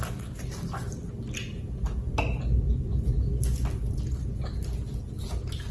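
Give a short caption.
Close-up eating sounds: chewing, with scattered crunches and clicks over a low steady hum.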